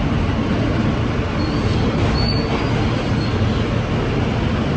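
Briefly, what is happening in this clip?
New York City subway F train car running, heard from inside the car: a steady rumble of wheels on track that grows gradually louder.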